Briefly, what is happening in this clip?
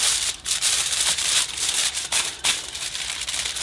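Aluminium foil crinkling and crackling as it is folded and crimped tightly around a brisket by hand.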